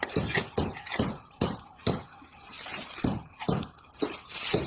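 A garden hand tool strikes into soil in a steady rhythm, about two blows a second, with gritty scraping between some of the strikes.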